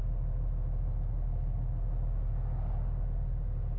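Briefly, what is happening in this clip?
Semi truck's diesel engine droning steadily, heard inside the cab while driving.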